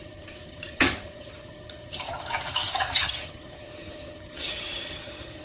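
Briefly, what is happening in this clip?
Small clicks and clinks of objects handled in a ceramic bowl.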